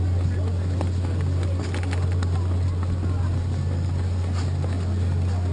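A steady, unchanging low motor hum, with faint voices and a few light knocks about one and a half seconds in.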